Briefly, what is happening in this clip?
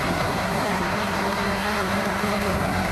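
Cheerson CX-20 quadcopter's motors and propellers buzzing steadily in flight, heard through its onboard camera, the pitch wavering slightly as the motor speeds adjust.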